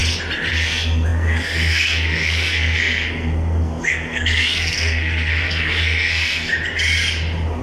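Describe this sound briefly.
A flock of poultry birds calling over one another, many calls overlapping with hardly a break, over a steady low hum.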